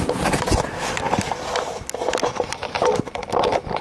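Handling noise from a camera being picked up and moved: irregular clicks, taps and rustles, a few louder ones about three and three and a half seconds in.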